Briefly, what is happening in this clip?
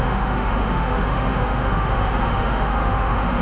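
Hitachi EX2600 mining excavator and a haul truck running together: an even, unbroken diesel drone with a deep rumble and a few steady whining tones.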